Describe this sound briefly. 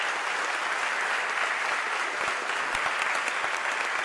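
Audience applauding.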